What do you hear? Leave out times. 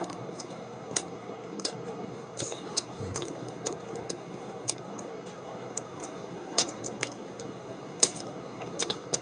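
A person eating rice mixed with egg curry by hand from a steel plate: irregular sharp clicks and smacks of chewing and of fingers scraping the plate, over a faint steady hum.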